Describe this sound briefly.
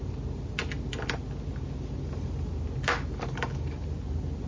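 Small, irregular clicks and taps of a tiny screwdriver and the metal plates of a bag turn lock being handled as the lock is screwed together through a fabric flap.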